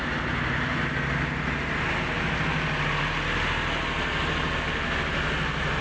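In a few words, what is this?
truck engine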